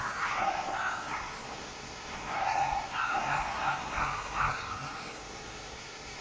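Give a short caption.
Beagles baying as they run a hare.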